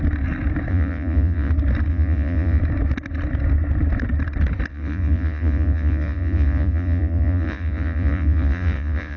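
Steady, loud rumble of a Pivot Mach 5.7 Carbon mountain bike rolling over a dirt trail, the vibration carried through a seat-post-mounted action camera, with wind buffeting the microphone. It drops briefly twice, about three and four and a half seconds in.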